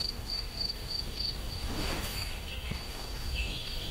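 Insect chirping in the background: a steady high-pitched pulse repeating about three times a second.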